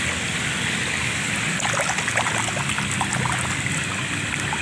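Steady trickling of water in a koi pond, with small splashes and slurps at the surface from about two seconds in as koi crowd around a hand in the water.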